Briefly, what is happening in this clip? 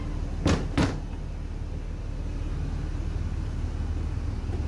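A steady low hum throughout.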